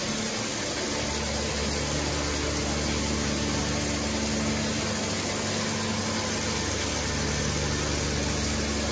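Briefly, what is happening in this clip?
Chiron DZ 18 W vertical CNC machining centre cutting under flood coolant: a steady hiss of coolant spray over the machine's running hum.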